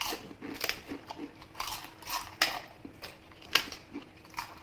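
Eating at close range: an irregular run of short, crisp cracks and crunches as papad (thin fried lentil crackers) is snapped and bitten, mixed with chewing. The sharpest crack comes near the end.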